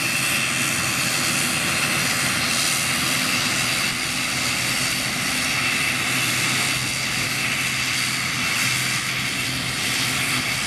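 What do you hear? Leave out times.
ATR 72-600 twin-turboprop airliner taxiing, its engines and propellers running with a steady high whine over a broad propeller drone.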